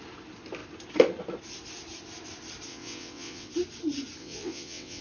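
Hand scrubbing on a stone ledge: quick, even strokes about five a second, beginning about one and a half seconds in. A single knock comes about a second in.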